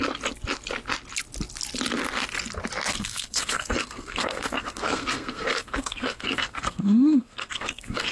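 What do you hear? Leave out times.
Close-miked chewing of steamed lobster meat: a dense run of small clicks and smacks from the mouth.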